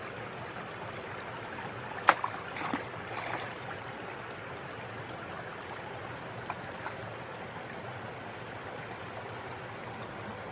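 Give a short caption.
Muddy water sloshing and trickling around a person wading in a shallow stream and working a pole into it, with a few sharp knocks.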